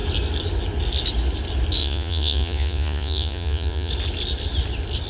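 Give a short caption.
An airliner's jet engines rumble at take-off power, the deep roar fading steadily as it rolls and climbs away. Over it, a steady chorus of frogs and insects keeps calling.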